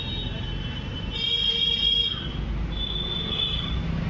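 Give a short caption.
Road traffic: a steady low engine rumble with four short, high-pitched horn toots.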